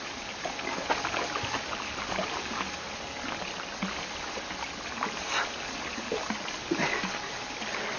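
Gentle water lapping against a small inflatable boat, with scattered light knocks and rustles from a towel and hands handling a large grouper.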